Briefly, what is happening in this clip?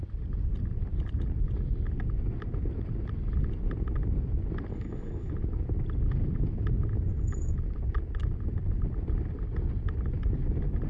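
Riding a fat bike down a packed-snow trail: a steady rumble of wind buffeting the microphone, over tyres rolling on snow and scattered small clicks and rattles from the bike.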